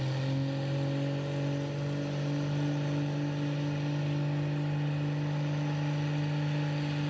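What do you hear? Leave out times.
Vintage farm tractor's engine running hard under load as it pulls a weight-transfer sled.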